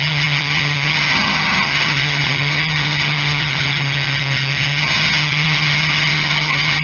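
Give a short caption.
Kawasaki rescue watercraft (jet ski) engine running under throttle through whitewater rapids. Its note steps up and down as the throttle changes.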